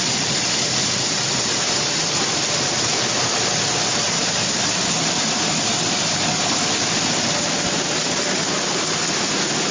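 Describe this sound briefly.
Seed grain pouring into a seed drill's hopper: a loud, steady rushing hiss that holds on without a break.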